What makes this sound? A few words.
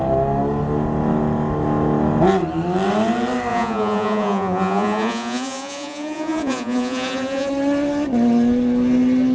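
motorcycle engine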